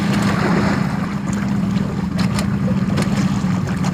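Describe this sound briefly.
Small waves lapping against shoreline rocks under a steady low hum, with a few faint clicks.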